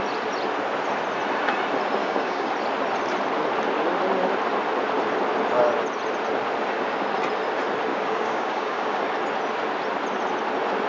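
Steady outdoor background noise, an even hiss with no distinct events, with faint distant voices now and then.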